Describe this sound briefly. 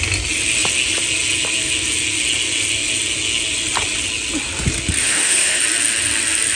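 BMX rear hub freewheeling as the wheel spins: the Profile Mini cassette hub's ratchet clicking so fast it blends into a steady buzz, with a few separate ticks.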